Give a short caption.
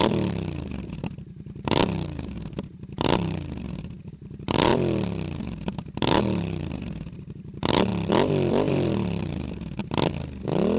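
Yamaha MT-07's parallel-twin engine revved from idle in repeated short throttle blips through a Zard exhaust with its dB-killer removed, each rev rising and falling quickly back to idle.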